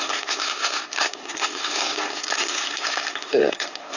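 Clear plastic wrapping crinkling and crackling in irregular bursts as it is handled and pulled open by hand.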